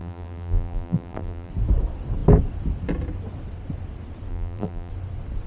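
Scattered knocks and thumps on a bass boat's deck as gear is handled, the loudest knock about two and a half seconds in, over a low rumble.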